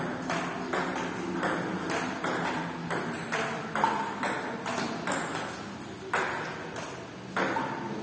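Table tennis rally: the celluloid-type ball clicking off bats and the table in a quick, uneven run of sharp taps, about two a second.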